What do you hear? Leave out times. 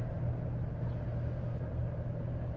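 Diesel-hauled freight train receding into the distance: a low, steady engine hum with fading rolling noise from the rails. A few short bird chirps sound above it.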